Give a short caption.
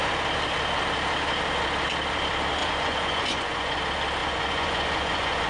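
Diesel engine of a Peterbilt 362 cabover tractor idling steadily while its lowboy trailer's gooseneck is detached.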